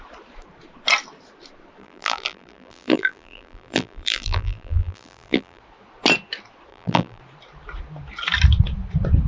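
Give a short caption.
A hatchet chopping kindling from split firewood.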